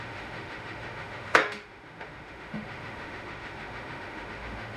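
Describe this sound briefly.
Knife trimming puff pastry around the rim of a dish.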